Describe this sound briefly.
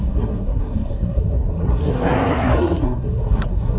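Airflow buffeting an action camera's microphone in tandem paraglider flight: a steady low wind rumble.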